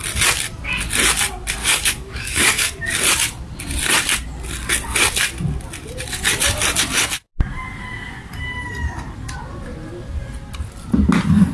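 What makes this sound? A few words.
screwdriver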